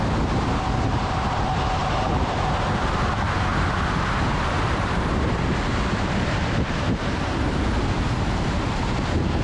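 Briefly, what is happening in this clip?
Car driving at highway speed on a wet road: steady tyre and road noise with wind, heard through the windshield from inside the car.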